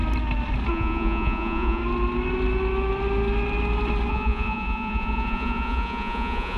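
Side-by-side UTV engine running under steady throttle, its pitch dipping about half a second in and then climbing slowly as the machine gathers speed, with a steady low rumble underneath.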